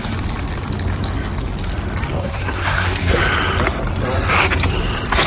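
Water trickling and dripping from melting snow, with a few footsteps on wet ground near the end.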